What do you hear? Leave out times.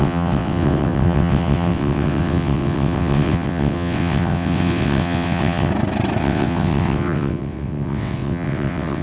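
Diesel locomotive's engine running as it approaches hauling a passenger train.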